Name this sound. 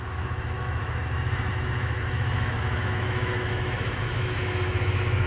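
diesel locomotive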